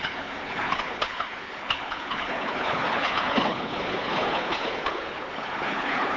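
A large building fire burning: a steady rushing noise with frequent sharp crackles and pops, and one heavier crack about three and a half seconds in.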